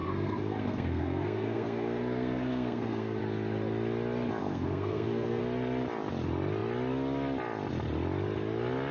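ATV (quad bike) engine revving, its pitch climbing and dropping about four times as the throttle is opened and eased.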